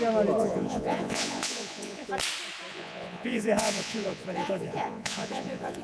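A group of people chatting with overlapping voices, with several sharp cracks or pops about every second.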